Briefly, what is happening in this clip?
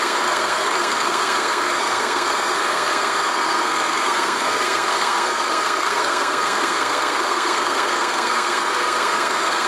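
Steady mechanical whirr of a home-movie film projector running.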